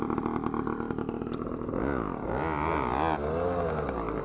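Small motorized-bicycle engines running at idle with a fast steady putter, then revved up and down in quick throttle blips from about one and a half seconds in.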